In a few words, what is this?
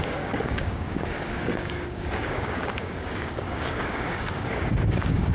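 footsteps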